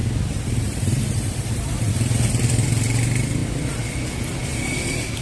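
Street traffic, with a motor vehicle's engine passing close by. It is loudest from about one and a half to three seconds in.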